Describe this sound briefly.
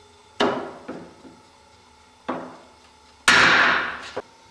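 A wood chisel driven with a hammer, chopping the rounded router-cut notches of a wooden wing rib square.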